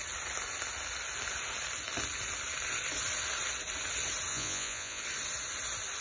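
Kelp noodles and onions frying in oil in a pan: a steady sizzle, with a few faint clicks.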